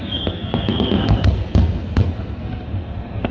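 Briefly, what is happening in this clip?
Aerial fireworks display: shells bursting in many sharp bangs in quick, irregular succession over a steady low rumble.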